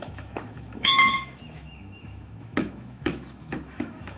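A red rubber playground ball bounced on concrete in an uneven, stop-start rhythm, several bounces close together, then a pause, then a few more. About a second in, a short high-pitched squeak is the loudest sound.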